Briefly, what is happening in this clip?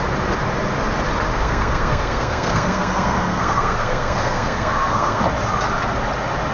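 Jeep Wrangler running slowly over a rough, bumpy dirt trail, heard from inside the cabin: a steady engine and road rumble.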